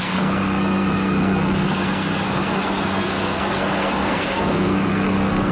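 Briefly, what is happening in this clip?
Circular sawmill running steadily, its engine humming under the noise of the blade cutting through a squared timber beam.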